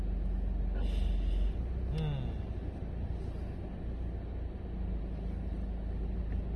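Steady low road and engine rumble inside a car's cabin as it is driven.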